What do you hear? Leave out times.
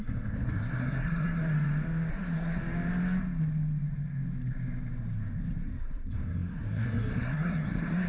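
Mk3 VW Golf's 1.8-litre 20-valve four-cylinder engine heard from inside the stripped cabin, revving up and falling off again over and over as the driver accelerates and lifts.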